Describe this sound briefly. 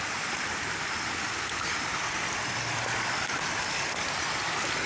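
Shallow stream of muddy water rushing over and around rocks.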